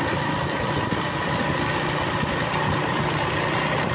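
Motorcycle engine running steadily while riding along a road, with road and wind noise.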